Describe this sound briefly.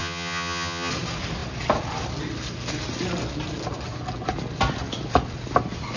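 Kitchen knife slicing a gimbap roll on a plastic cutting board.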